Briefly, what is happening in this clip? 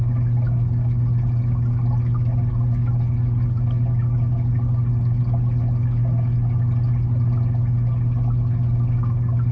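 Aquarium water and filter heard from underwater inside the tank: a steady low hum with constant churning, crackling water noise over it, unchanging throughout.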